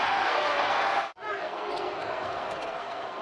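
Home basketball crowd cheering loudly for a made three-pointer. The roar cuts off abruptly about a second in, giving way to quieter arena crowd noise with a basketball being dribbled on the hardwood court.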